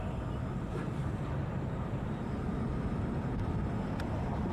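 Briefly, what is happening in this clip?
Steady outdoor background of low rumbling road traffic and wind on the microphone.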